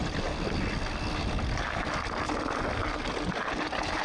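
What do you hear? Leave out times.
Mountain bike riding down a dirt singletrack: tyres rolling and crackling over dirt and stones, with the bike rattling over the bumps and wind on the helmet camera's microphone.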